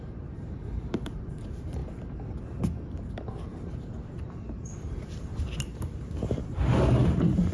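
Scattered light clicks and taps as the hinged rubber weatherproof caps on a plastic battery case's USB sockets are thumbed, with a louder rustling scrape of handling near the end.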